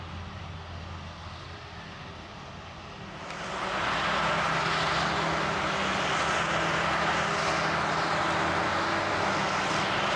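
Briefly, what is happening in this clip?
A tractor engine running at a steady pace as a JCB Fastrac tows a loaded silage trailer across the field.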